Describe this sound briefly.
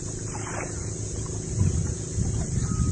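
Small outrigger boat's motor running steadily.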